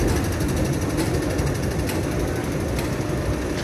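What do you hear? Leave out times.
Steady low rumble and hum of an underground metro station: ventilation and machinery noise.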